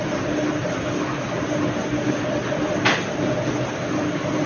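Whiteboard duster rubbing marker off a whiteboard: faint wiping over a steady hiss and low hum, with one brief louder swipe about three seconds in.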